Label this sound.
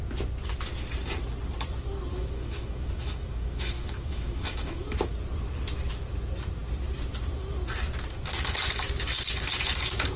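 card pack wrapper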